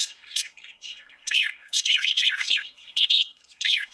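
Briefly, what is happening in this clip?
Female budgerigar chirping and squawking in rapid runs of sharp, high chirps, broken by short pauses.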